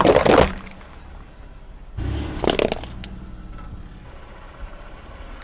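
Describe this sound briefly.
A car tyre rolling over and crushing a series of objects on asphalt, such as water balloons, a metal nut can and plastic toys.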